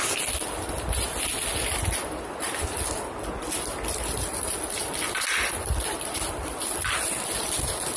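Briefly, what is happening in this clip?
Toffee wrappers rustling as they are twisted open by hand.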